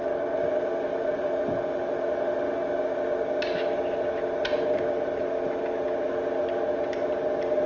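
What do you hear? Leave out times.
Steady multi-tone machine hum from a chewing gum tester, broken by a few sharp clicks as metal parts of the test station are handled and fitted.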